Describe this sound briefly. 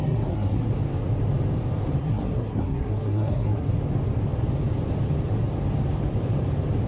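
Steady low road and engine rumble inside a car's cabin while driving at highway speed.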